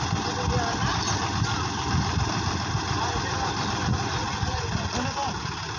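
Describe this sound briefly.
Diesel engine of a Sonalika tractor running while it sits stuck in mud, with people's voices in the background.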